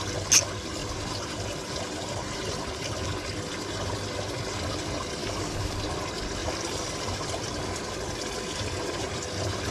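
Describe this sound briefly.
Water lapping and trickling against a pontoon boat's hull.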